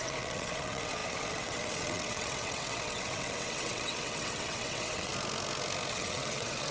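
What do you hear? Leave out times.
İşbora tractor's diesel engine running under load as it pulls an Aydın mouldboard plough through hard, dry ground.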